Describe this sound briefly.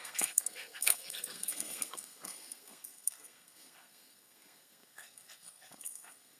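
Pug mix dog breathing hard and making small vocal sounds as it dashes about on a dirt forest path, with irregular scuffs and footfalls.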